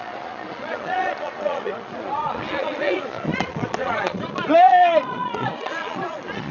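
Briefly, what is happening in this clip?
Players shouting and calling to one another across a football pitch, several distant voices overlapping, with no clear words.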